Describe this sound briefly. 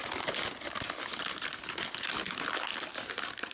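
Wrapping paper being torn and crumpled by hand as a present is unwrapped: an irregular run of crinkling rustles and rips.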